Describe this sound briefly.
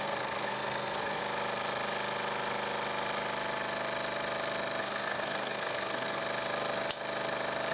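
Wilesco D24 model steam engine running steadily under steam, running light with only a small M22 dynamo as load.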